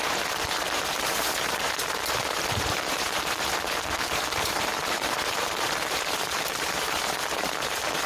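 Heavy rain falling steadily: a dense hiss of many small drop ticks.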